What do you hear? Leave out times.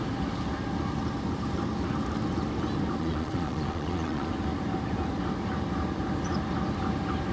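Diesel locomotives idling.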